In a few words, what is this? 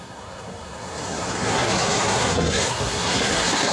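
passenger train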